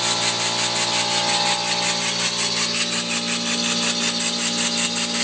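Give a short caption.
Homemade model single-acting stationary steam engine running steadily on compressed air at about 130 PSI, with rapid, even exhaust puffs over a steady whine.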